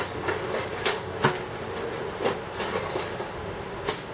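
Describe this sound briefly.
Hands rummaging inside a backpack: a handful of short rustles and knocks.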